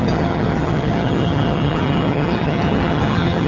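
Steady low background rumble with a faint high hum above it, unchanging throughout.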